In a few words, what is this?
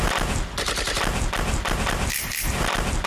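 bangs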